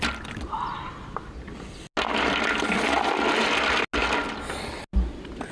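Liquid from a coconut pouring and splashing into a wok of water for about two seconds near the middle, with a few light knocks before it.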